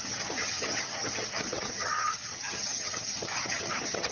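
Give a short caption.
Curry sauce boiling and sizzling hard in a metal pan with a steady hiss, while a metal spoon stirs and scrapes through it, clicking and clinking against the pan now and then.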